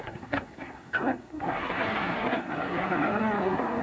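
A few short clicks, then, from about one and a half seconds in, a steady rushing noise.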